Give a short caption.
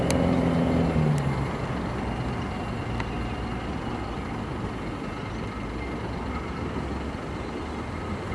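Alstom X'Trapolis 100 electric suburban train pulling away, its traction motors whining upward in pitch as it accelerates.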